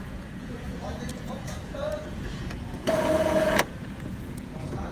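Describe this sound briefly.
Epson L3110 inkjet printer running its head-cleaning cycle.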